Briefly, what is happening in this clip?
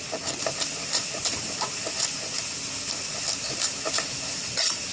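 Kitchen knife chopping green leaves on a wooden board.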